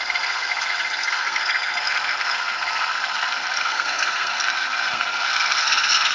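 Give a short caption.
ESU LokSound 5 Micro decoder playing its ALCO 6-539T diesel prime mover sound through a tiny 8x12 mm sugar cube speaker in an N scale RS-1 model, thin and without bass, with the rattle of the running model.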